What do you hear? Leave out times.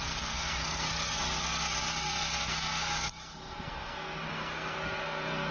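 Stihl RB 400 gas pressure washer engine running steadily, with the hiss of the water jet on the siding.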